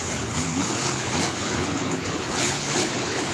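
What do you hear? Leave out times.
Monster truck's supercharged V8 engine revving hard and easing off, its pitch rising and falling as the truck drives and jumps.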